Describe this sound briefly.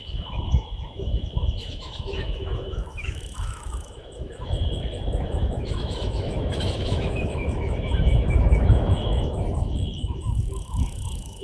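Bush ambience: a steady high insect trill with fast ticking and scattered short bird calls.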